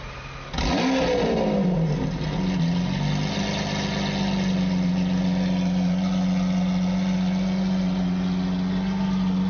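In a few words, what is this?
car engine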